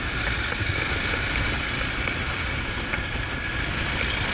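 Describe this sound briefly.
Dirt bike running at speed on a dirt track, its engine buried in a loud, steady rush of wind and riding noise.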